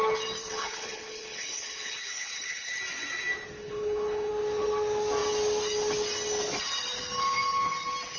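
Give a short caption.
Steel wheel flanges of heavyweight passenger coaches squealing on a curve as the train rolls slowly past, with several high squealing tones that break off and come back over the rumble and clatter of the wheels.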